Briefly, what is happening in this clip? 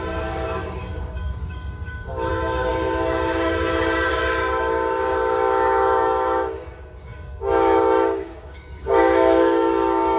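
Amtrak diesel locomotive sounding its multi-note chord horn in the grade-crossing pattern: two long blasts, a short one and a final long one.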